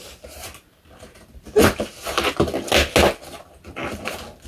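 Cardboard shipping box being opened: packing tape cut and the cardboard flaps pulled open, with short, loud crackling rasps of cardboard about two seconds and three seconds in.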